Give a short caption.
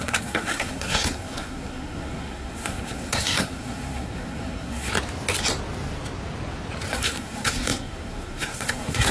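Glossy photocards being flipped through by hand and set down on a table: light, scattered clicks and taps of card edges, with a few quick clusters of them.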